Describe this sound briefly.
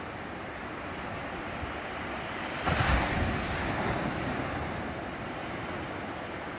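Black Sea surf: small waves breaking and washing up the sand as a steady rush.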